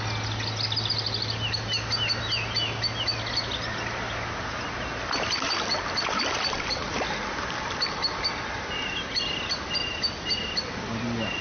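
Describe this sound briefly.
Small birds calling, with many short high chirps repeated in quick trains and other calls joining in, over faint outdoor background noise. A few brief rushes of hiss break in now and then.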